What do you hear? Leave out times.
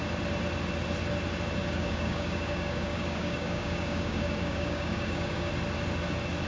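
Steady low hum and hiss of background room noise, with a few constant faint tones.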